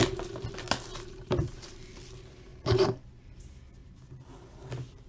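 A cardboard hockey card hobby box being opened by hand: light scraping and rubbing of cardboard with a few small sharp ticks. There is one brief, louder scrape or tear about two and a half seconds in.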